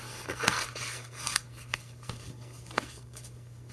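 Small scissors snipping through paper, with paper rustling in the first second or so, then a few light clicks as the cut paper is handled.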